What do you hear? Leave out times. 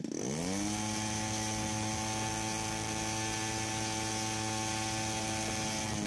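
Evolution 45 cc single-cylinder two-stroke gasoline model-aircraft engine with a CH CDI ignition, turning a 22x8 wooden propeller.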